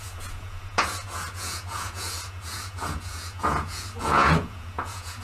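Chalk scratching on a blackboard in a few short strokes, the loudest about four and a half seconds in.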